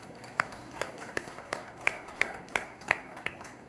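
Sparse hand clapping, evenly paced at about three claps a second, stopping shortly before the end.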